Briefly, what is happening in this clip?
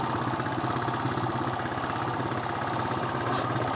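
Honda ATV engine running steadily as the quad goes down a steep, rocky trail.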